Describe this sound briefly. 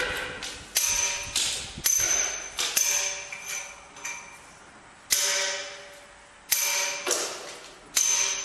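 Hand hammer striking a steel chisel into pink Portuguese marble.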